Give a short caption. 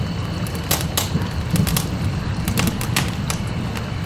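Food sizzling in a hot frying pan: a steady hiss with scattered crackles and pops.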